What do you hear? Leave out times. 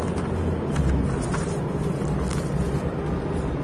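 Plastic courier bag and bubble wrap crinkling and rustling in the hands in scattered short bursts, with paper being handled, over a steady low rumble.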